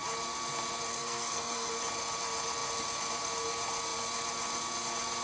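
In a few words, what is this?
electric motor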